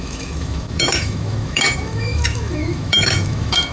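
Metal fork and spoon clinking against a ceramic plate while mixing noodles: several sharp clinks at uneven intervals.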